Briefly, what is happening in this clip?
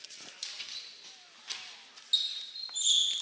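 Basketball bounced on a hardwood gym floor a few times in a large hall.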